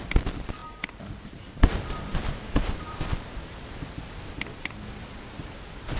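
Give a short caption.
Scattered computer mouse clicks and key presses, a dozen or so short sharp clicks and knocks at irregular intervals, a few of them louder, over a steady background hiss.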